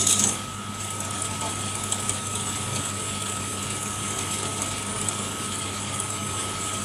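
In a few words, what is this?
milling machine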